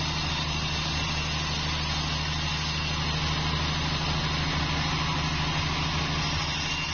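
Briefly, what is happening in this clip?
A 36-inch band saw running steadily with a low, even hum and whir while a teak log is fed along the blade.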